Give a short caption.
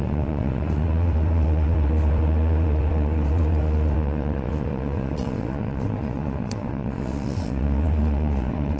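Car engine and road noise heard inside the cabin.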